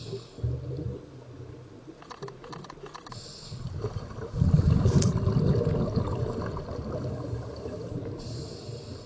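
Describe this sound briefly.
Scuba diver breathing through a regulator underwater: a short hiss on each inhalation.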